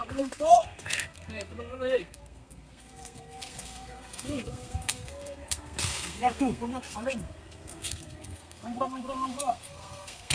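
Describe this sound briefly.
Voices talking and calling out, hard to make out, with a few sharp clicks and knocks scattered through.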